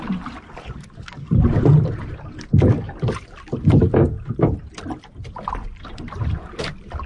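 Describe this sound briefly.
Water slapping and sloshing against the hull and outriggers of a small outrigger boat in irregular splashes.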